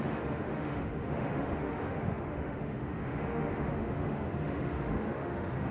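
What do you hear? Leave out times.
Ilyushin Il-76 jet freighter's four turbofan engines at takeoff power: a loud, steady jet roar with a hum and a high whine.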